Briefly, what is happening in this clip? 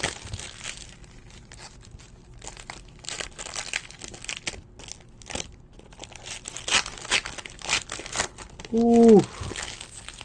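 Foil wrappers of 2017-18 Panini NBA Hoops trading-card packs being torn open and crumpled by hand: an irregular crinkling that comes and goes in bursts, with a few sharper tearing snaps.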